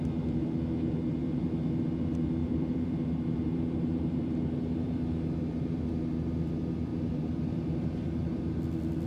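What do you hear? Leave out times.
Jet airliner cabin noise in flight, heard from inside the cabin: the turbofan engines and rushing air make a constant low hum with a few steady tones in it.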